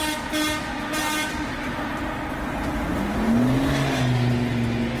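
A car horn honks three short times in the first second and a half. Then a low engine drone rises and holds steady, heard from inside a vehicle driving through a road tunnel.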